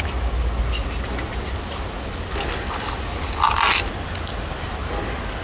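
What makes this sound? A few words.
cat food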